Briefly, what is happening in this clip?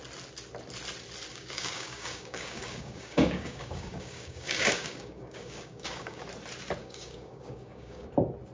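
Paper and card party decorations being handled and unfolded: crinkling and rustling, with a few scattered sharp taps and knocks.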